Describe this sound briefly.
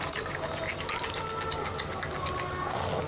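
Close-up eating sounds.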